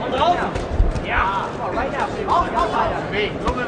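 Men's voices talking in a large hall, with a few dull low thuds, the loudest about a second in.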